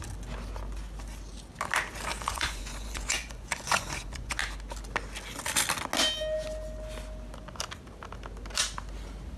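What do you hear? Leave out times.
Olympus Trip AF 60 compact 35mm film camera being handled and operated: scattered sharp clicks of its controls and body.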